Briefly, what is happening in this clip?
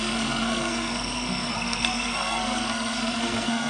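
Electric drive motors of a battery-powered BMW ride-on toy car running steadily as it drives along.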